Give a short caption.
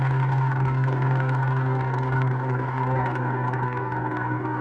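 Mercedes-Benz W221 S600's twin-turbo V12 with a MEC Design stainless steel exhaust, starting from cold.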